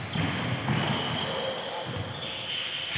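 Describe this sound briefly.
Basketball game play in a gym hall: the ball bouncing on a hardwood court and players' shoes shuffling.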